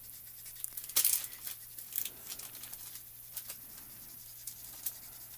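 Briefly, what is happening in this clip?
Copic alcohol marker nib scratching and dabbing on stamped cardstock in short strokes, with scattered light clicks and knocks.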